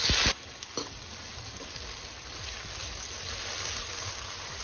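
Sliced onions hitting hot oil in a steel kadai: a loud burst of sizzling for about half a second, then steady frying sizzle with a few light spoon clicks.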